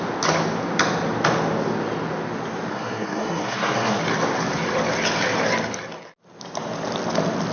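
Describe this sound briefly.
Wooden spatula stirring raw mango pieces in sugar syrup in an aluminium pot, with sharp knocks and scrapes against the pot over a steady simmering hiss.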